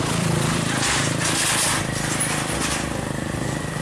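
Car-carrier truck's engine running in road traffic, a steady rattly hum, with a burst of hiss between about one and two seconds in.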